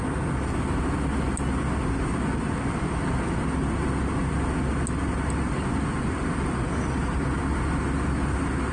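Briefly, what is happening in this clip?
Steady drone of an airliner cabin in cruise flight: engine and airflow noise, even and unchanging.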